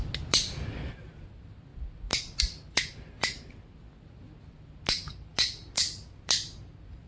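Flex head of a Tekton 3/8-inch drive bent-handle ratchet snapping from one detent position to the next. It gives ten sharp metallic clicks: two near the start, then a group of four, then another group of four, each group spaced about two to three a second.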